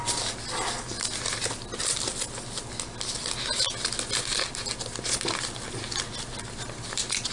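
Foil trading-card pack wrappers crinkling in gloved hands, in quiet scattered crackles and small ticks.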